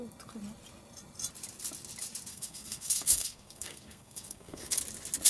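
Kitchen knife cutting and scraping away the burnt, charred crust of a thick hanwoo beef steak on aluminium foil: a run of dry, crackling scrapes, loudest about three seconds in and again near the end.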